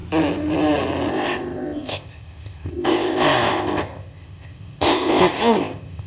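A toddler blowing raspberries with her lips, making fart-like buzzing noises three times with short pauses between.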